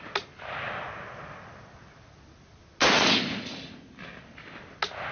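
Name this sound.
rifle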